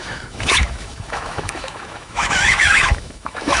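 A brief sharp swish about a second in as the fishing rod works a topwater frog lure, then just before the end a splash as a largemouth bass strikes the frog in the lily pads.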